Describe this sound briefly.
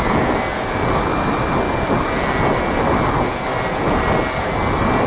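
Onboard sound of a Robbe Cessna Cardinal radio-controlled model plane in flight: steady rushing air noise over the camera with the motor's steady high tone underneath.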